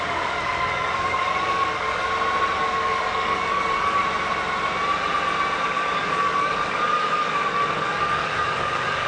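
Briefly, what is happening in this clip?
2004 Honda Gold Wing's 1.8-litre flat-six engine idling steadily. A high whine sits over it.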